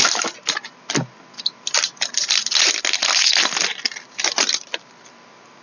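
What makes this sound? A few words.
wrapper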